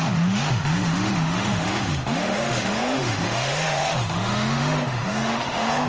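Mud racing buggy's engine revving hard up and down, its pitch rising and falling about twice a second as the throttle is blipped.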